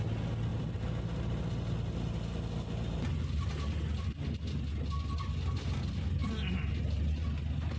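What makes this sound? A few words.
truck engine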